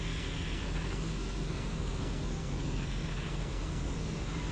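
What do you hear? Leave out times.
Helicopter running steadily in flight: a loud, even engine and rotor noise with a deep, constant hum underneath.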